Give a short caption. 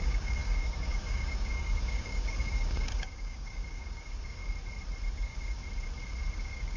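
Steady noise from the nest camera's audio feed: a fluctuating low rumble and hiss with a constant high-pitched whine.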